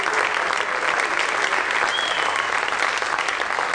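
Theatre audience applauding steadily, with a brief whistle about two seconds in.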